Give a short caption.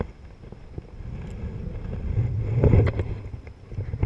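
Water sloshing around a wading angler, with irregular clicks and knocks from handling a spinning rod and reel.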